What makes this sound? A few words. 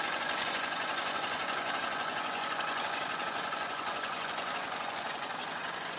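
tractor engine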